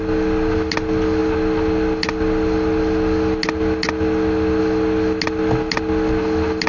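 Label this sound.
computer mouse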